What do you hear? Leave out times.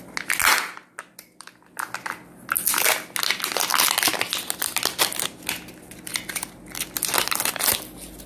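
Plastic Kinder Joy egg being opened in the hands.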